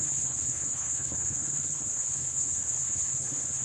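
Small dirt bike engine running at a steady, low speed as it is ridden slowly, without revving.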